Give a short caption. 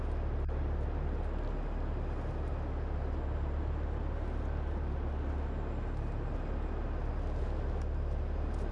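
Steady, loud rush of water from waterfalls and a mill channel, with a couple of faint clicks.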